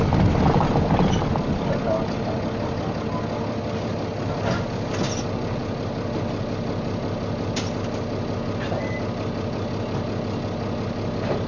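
Nissan Diesel Space Runner bus's diesel engine idling steadily, heard from inside the bus, with a few faint clicks.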